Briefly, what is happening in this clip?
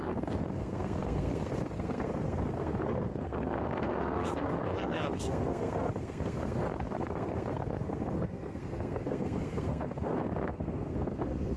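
Strong wind buffeting the phone microphone, a steady loud rumble, with waves breaking on the sea shore underneath.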